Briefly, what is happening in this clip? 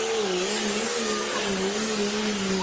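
Pulling tractor's engine running hard at full throttle, dragging a weight-transfer sled.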